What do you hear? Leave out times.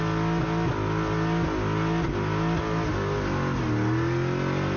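Stadium Super Truck's V8 engine under hard throttle.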